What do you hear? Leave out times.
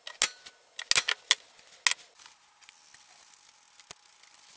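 A hollow gasket punch being fitted into its handle and driven through a paper template on a wooden board.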